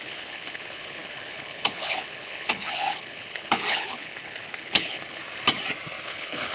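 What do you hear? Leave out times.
Fried rice sizzling in a metal wok while a metal spatula stirs and tosses it, with sharp, irregular clinks and scrapes of the spatula against the pan.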